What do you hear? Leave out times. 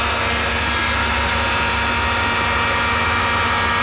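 Electric swimming pool pump motor running steadily: a constant mechanical hum with several high steady tones on top, unchanging throughout.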